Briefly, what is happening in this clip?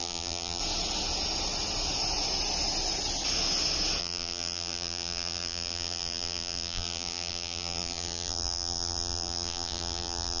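Steady high-pitched chorus of insects shrilling, with a few faint clicks of tin snips cutting sheet metal.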